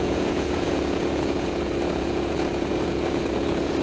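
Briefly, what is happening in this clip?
KTM 990 SMT's V-twin engine running through a LeoVince aftermarket exhaust, holding a steady engine speed with no revving.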